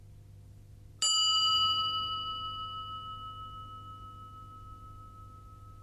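A single bell-like chime, struck once about a second in, rings with a clear tone and fades away over about five seconds.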